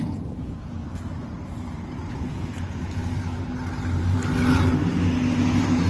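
2015 Chevy Silverado's 6.2-litre V8 idling through long-tube headers, high-flow cats and a Borla ATAK dual exhaust: a steady, deep exhaust rumble that grows louder over the last few seconds.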